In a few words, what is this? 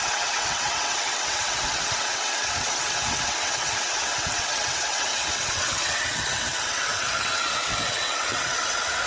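trim router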